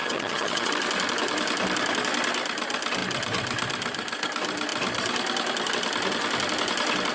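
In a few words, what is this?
sewing machine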